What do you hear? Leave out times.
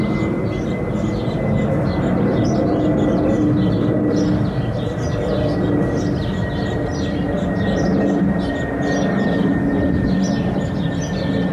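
Small birds chirping in quick repeated notes over a steady low rumble of distant city traffic.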